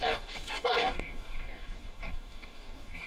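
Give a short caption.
Stone roller crushing onions on a flat stone grinding slab.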